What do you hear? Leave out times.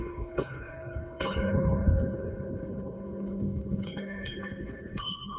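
Metal dome bells of a playground chime post struck one at a time with a mallet, each note ringing on and overlapping the next. About a dozen irregular strikes at different pitches.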